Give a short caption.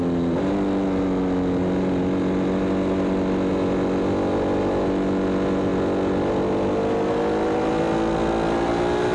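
Sport motorcycle engine at high revs on a race track.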